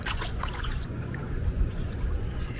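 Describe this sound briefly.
Water splashing in a swimming pool.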